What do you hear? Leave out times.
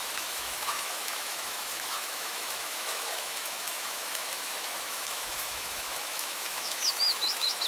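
Steady rain falling, with a bird chirping over it.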